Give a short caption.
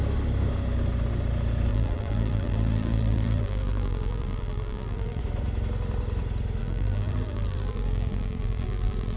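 Adventure motorcycle engine pulling hard up a steep, loose rocky climb, its note rising and falling with the throttle.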